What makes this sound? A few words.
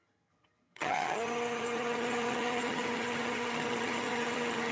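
thickness planer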